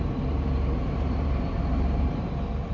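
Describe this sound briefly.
Solaris Urbino III city bus engine and drivetrain running, heard from inside the passenger cabin.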